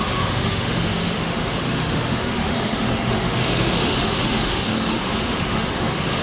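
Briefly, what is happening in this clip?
Steady low background rumble with no speech.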